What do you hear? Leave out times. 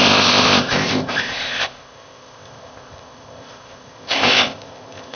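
Handheld power drill running in short bursts.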